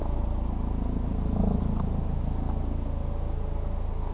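A steady low rumble from a body-worn camera's microphone as a hiker scrambles over rock, with a few faint scuffs and taps about a quarter second, two seconds and two and a half seconds in.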